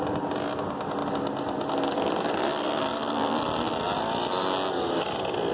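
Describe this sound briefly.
Motorcycle engine running while riding, its pitch rising and falling again and again as the throttle opens and closes.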